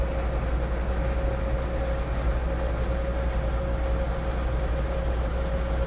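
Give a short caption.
Oven running while a turkey roasts inside: a steady hum and whir with one steady whine.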